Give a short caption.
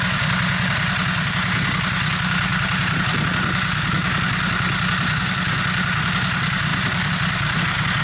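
Motorcycle engine idling steadily close by.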